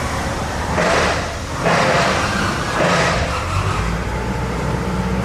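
Factory machinery running with a steady low hum, broken by three short hissing blasts about a second apart.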